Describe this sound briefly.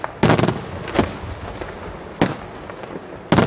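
Daytime fireworks display.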